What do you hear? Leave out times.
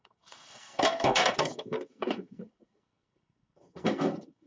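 Metal trading-card tin being opened by hand: the lid is pulled off and set aside, and the card box inside is worked out of its foam insert. The handling makes a run of short knocks, clicks and scrapes of tin and cardboard.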